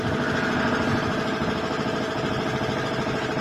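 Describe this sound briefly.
An engine runs steadily throughout.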